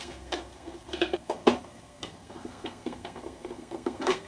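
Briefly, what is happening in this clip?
Small clicks and taps of a screwdriver and jumper wire being worked into the screw terminals of a Nest Heat Link's plastic wiring base.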